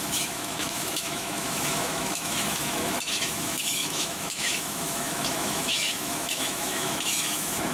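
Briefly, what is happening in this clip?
Chopped onions, green chillies and garlic sizzling steadily in hot oil in a large iron kadai, with scattered clicks and scrapes of stirring.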